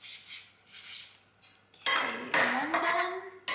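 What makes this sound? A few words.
cooking spray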